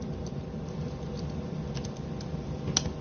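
Typing on a computer keyboard: sparse, faint key clicks, with one sharper click about two and a half seconds in, as a remote connection to a Raspberry Pi is being opened.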